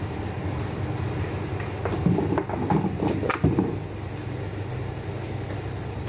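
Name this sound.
plastic bag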